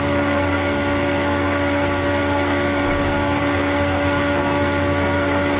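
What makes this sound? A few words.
hum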